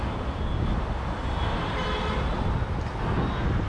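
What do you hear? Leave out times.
Steady road traffic noise from a busy city road.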